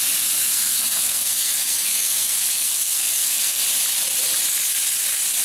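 Tri-tip steaks sizzling steadily on a hot ridged grill plate over a propane camp stove, a constant frying hiss.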